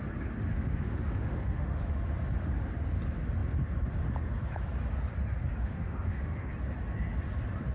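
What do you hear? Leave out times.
Wind buffeting an outdoor microphone in an open field: a low, uneven rumble.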